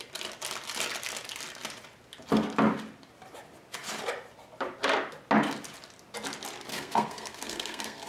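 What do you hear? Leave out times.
Thin plastic bag crinkling and rustling as it is handled around a small oil-sample bottle.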